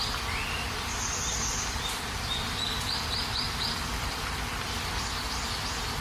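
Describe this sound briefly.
Steady rain with birds chirping over it.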